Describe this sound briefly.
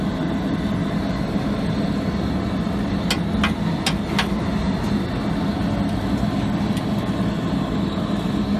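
Metal spatula and tongs clacking against a flat steel griddle a few times, in two short clusters, over a steady din of street noise and a low hum.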